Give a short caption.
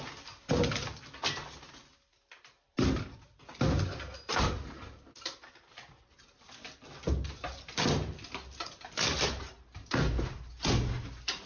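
Hammer blows knocking apart a wooden partition wall.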